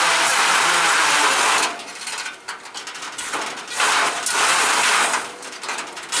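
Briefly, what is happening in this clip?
Handheld power tool cutting through sheet steel along a taped line, its motor pitch wavering with the load.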